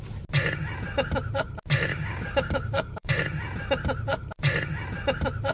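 A young man laughing over the low rumble of a vehicle cab. The laughter comes in four short cuts of about a second and a half each and stops abruptly about five and a half seconds in.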